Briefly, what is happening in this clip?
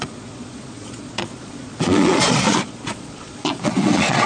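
Handling noises: light clicks and taps from metal feeding tongs and plastic snake-rack tubs.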